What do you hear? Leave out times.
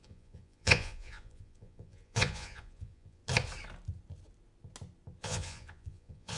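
Kitchen knife chopping a red onion on a wooden cutting board.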